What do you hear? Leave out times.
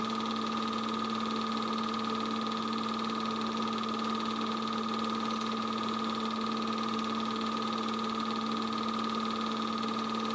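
Steady, unchanging hum and whir of a running 8mm film projector's motor and fan, with a few fixed tones over a noise haze.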